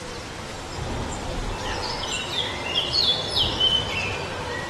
Soundscapes > Nature
Birds rain azores
field-recording, birds, nature